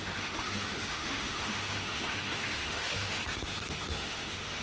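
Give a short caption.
Water from a garden fish pond's water feature trickling and splashing steadily over a low steady hum.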